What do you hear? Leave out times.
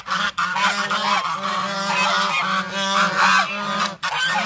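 A flock of white domestic geese honking.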